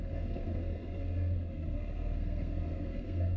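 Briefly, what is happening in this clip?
ATV engine running steadily at low speed over a rocky trail.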